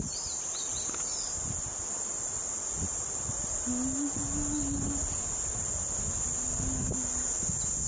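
Steady, high-pitched buzzing of a summer insect chorus in the trees. Low wind rumble on the microphone comes at the start and again near the end, along with a few faint chirps.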